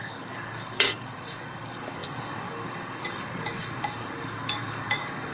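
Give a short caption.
A spoon and ladle clinking against a metal pot and ceramic bowls as broth is served.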